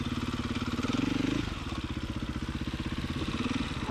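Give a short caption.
KTM 450 dirt bike's single-cylinder four-stroke engine running under way.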